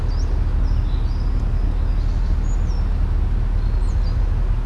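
Outdoor ambience: a steady low background rumble with small birds chirping faintly now and then. A short, rapid trill comes near the end.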